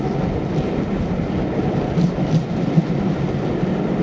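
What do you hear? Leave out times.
Heritage railway coaches running along the line, heard from a window of the train.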